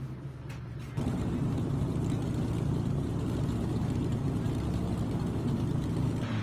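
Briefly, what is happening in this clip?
Race car engines at a circuit.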